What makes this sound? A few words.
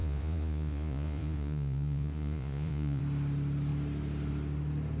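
car engine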